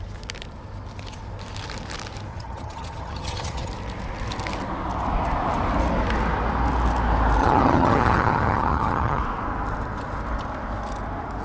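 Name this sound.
vehicle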